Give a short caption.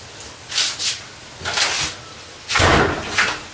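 Kitchen handling noises: a string of irregular knocks and clunks, as of things being picked up and set down or a cupboard being opened and closed.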